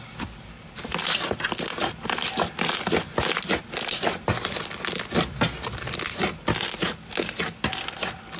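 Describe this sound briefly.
Slime being squished, pressed and folded by hand, making a run of sharp, sticky clicks and pops.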